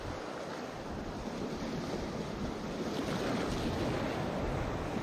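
Sea surf washing and breaking over a shallow rocky reef, with wind buffeting the microphone; a steady rush of noise that grows slightly louder.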